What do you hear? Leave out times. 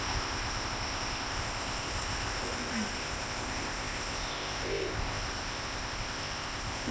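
Evening insect chorus of crickets: a steady, high-pitched trilling that carries on without a break, over a faint background hiss.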